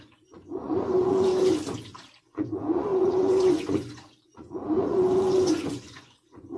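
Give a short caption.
Samsung washing machine on a wash cycle with a comforter inside.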